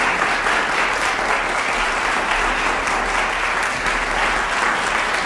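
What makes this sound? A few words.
audience applause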